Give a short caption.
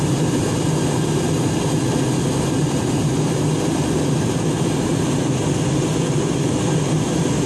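Steady cabin noise of an airliner in flight: engines and rushing air make an even, loud, low drone with faint steady tones above it.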